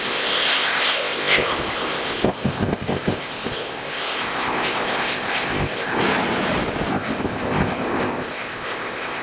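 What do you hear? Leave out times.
Boeing 777-200LR's twin GE90 turbofan engines running at taxi power: a steady jet rush with a high whine.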